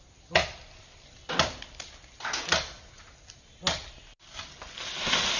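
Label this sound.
chopping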